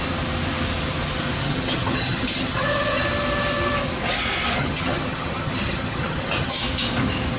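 Okuma MCV-AII double-column vertical machining center running with a steady machine hum as its spindle ram is jogged up and down on the Z axis. There is a brief whine about two and a half to three and a half seconds in and a sharp click about six and a half seconds in.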